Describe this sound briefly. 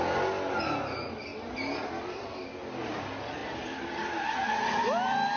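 Car engine revving hard while a car does donuts, its tyres screeching on the pavement.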